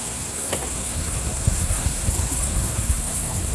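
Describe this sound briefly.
Crickets chirping in a steady high-pitched chorus.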